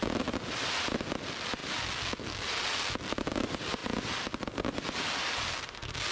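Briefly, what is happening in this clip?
Aerial fireworks going off in a rapid, dense barrage of bursting shells and crackling stars, many sharp reports running into one another.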